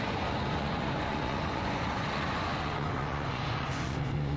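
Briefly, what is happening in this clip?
Steady low drone of idling semi-truck diesel engines.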